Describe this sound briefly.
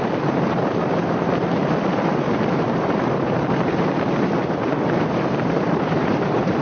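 Steady wind and road noise from a vehicle driving along a race track, with wind buffeting the microphone. It is an even rush with no clear engine note and no sudden events.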